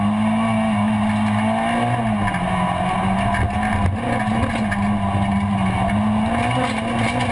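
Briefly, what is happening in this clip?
A rallycross race car's engine heard from inside the caged cockpit, running hard. Its pitch climbs and drops again and again as the car accelerates and slows around the circuit.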